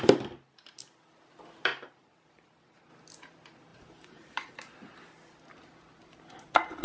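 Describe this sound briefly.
Cordless drill driver backing screws out of a plastic push-button housing.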